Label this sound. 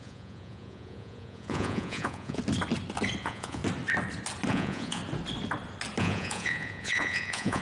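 table tennis ball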